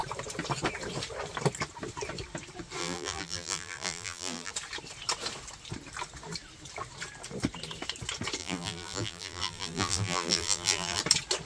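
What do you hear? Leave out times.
Wild boar piglets eating from a person's hand: dense, irregular small clicks and smacks of chewing, with soft pig grunts.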